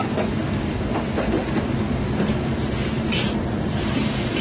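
Udon noodles frying in a wok over a gas burner with a steady hiss, and a metal spatula scraping against the wok several times as the noodles are stirred, mostly in the second half.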